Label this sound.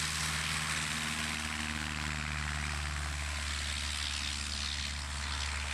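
airplane engine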